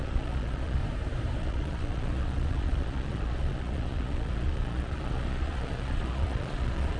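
Steady low rumble with a light hiss and no distinct events: airport background noise.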